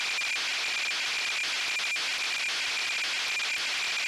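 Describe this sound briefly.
Satellite radio signal from Cosmos 2499 on 435.569 MHz received on a software-defined radio: an unmodulated carrier heard as a steady high tone over receiver hiss.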